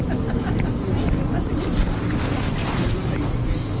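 Outdoor crowd ambience: a steady low rumble of wind on the camera microphone, with faint chatter of passers-by.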